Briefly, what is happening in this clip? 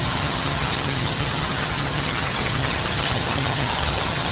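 Steady road traffic on a wet, slushy road: car engines running with the hiss of tyres through water.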